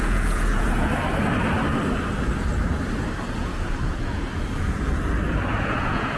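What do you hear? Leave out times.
Street traffic: a car passing on the road.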